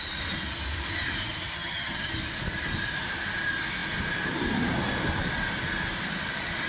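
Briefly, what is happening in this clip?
Intermodal freight wagons of a container train rolling past at speed, with a steady rumble and clatter of wheels on rails. Bouts of high wheel squeal come several times.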